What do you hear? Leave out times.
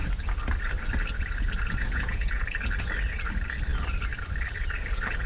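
Used engine oil streaming steadily into a drain bucket, a continuous filling sound with a few faint clicks, as the old oil drains from the engine and the loosened oil filter.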